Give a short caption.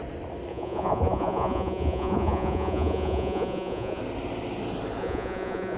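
The 2022 Subaru Outback Wilderness's turbocharged flat-four engine working under load as the car climbs a steep rocky trail, growing louder as it comes closer.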